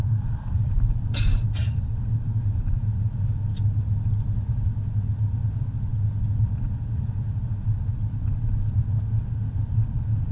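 Steady low rumble of a car's engine and tyres on a paved road, heard from inside the cabin, with two brief sharp noises about a second in.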